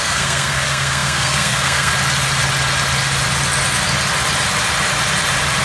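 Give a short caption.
Self-propelled peanut harvester's engine running steadily under load while the machine harvests, with the noise of its working machinery over the engine hum. It grows a little louder as the harvester comes closer.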